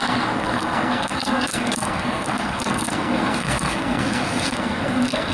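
A string of faint, irregular light clicks and taps, about ten in all, as fingers press and lift flex cables on an opened smartphone's chassis during reassembly.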